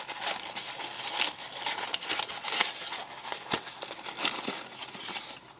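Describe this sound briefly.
A cardboard box and packaging being handled.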